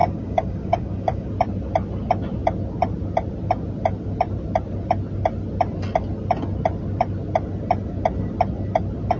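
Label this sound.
car indicator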